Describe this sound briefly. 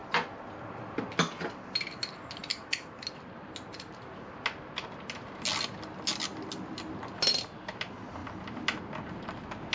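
Metal hand tools clinking, and a ratchet wrench clicking in short irregular runs as the rear-set footpeg bracket bolts are wound in on a motorcycle.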